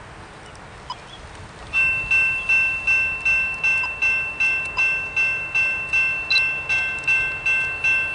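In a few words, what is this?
train horn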